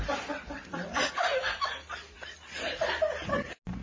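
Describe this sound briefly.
A person snickering and chuckling in short, uneven bursts of stifled laughter.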